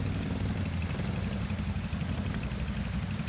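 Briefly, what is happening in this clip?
Several ATV engines running at low revs as the quads crawl through a flooded stream, a steady low drone with small changes in revs.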